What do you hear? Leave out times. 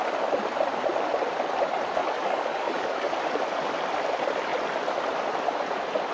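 Shallow rocky stream running, a steady rush of water flowing over and around stones.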